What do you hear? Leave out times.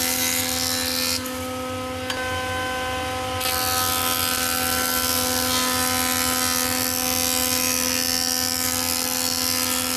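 Jointer running with a steady hum while an oak board is passed over its cutterhead, the cutting making a loud hiss.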